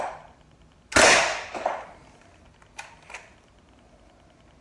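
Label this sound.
pellet pistol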